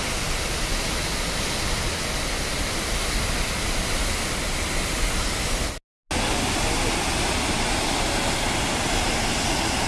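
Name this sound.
waterfall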